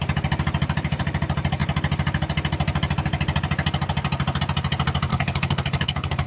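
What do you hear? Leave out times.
Small boat engine running steadily at close range, a rapid even thumping.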